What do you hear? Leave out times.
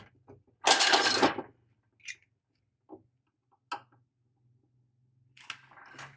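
Screwdriver and metal parts of a garage door opener clicking, knocking and scraping as its casing screws are undone and the unit is shifted about. There are scattered single knocks.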